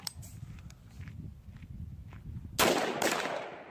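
AR-15-style rifle firing: one sharp shot about three-quarters of the way in, the loudest thing here, with a second crack close behind it and a long echoing tail.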